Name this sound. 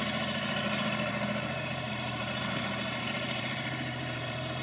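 tractor engine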